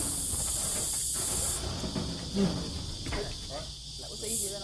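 Insects droning outdoors: a high, steady buzz that cuts off about two seconds in and comes back in short pulses near the end, over a low rumble.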